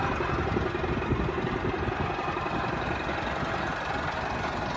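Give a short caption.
Tractor engine running steadily with a knocking, diesel-like chug.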